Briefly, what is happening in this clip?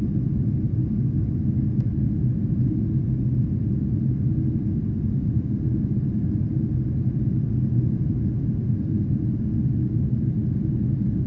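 Steady low rumble of a jet airliner in flight, heard inside the passenger cabin.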